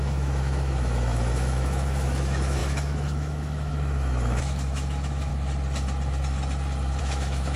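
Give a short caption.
Heavy diesel engine of earthmoving equipment running steadily.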